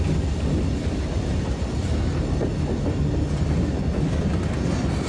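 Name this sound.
freight train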